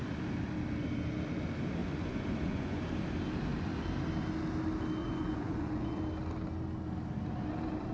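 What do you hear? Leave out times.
Kubota SVL95 compact track loader's diesel engine running steadily under load, with a steady hum throughout.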